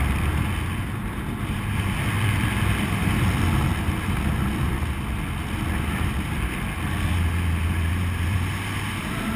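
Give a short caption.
Wind noise from the rushing airflow of a paraglider in flight, buffeting the camera's microphone: a steady rush with a low, gusty rumble that swells now and then.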